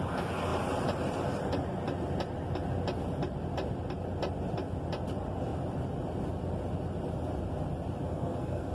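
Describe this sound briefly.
Steady drone of a truck's engine and tyres on a wet road, heard from inside the cab.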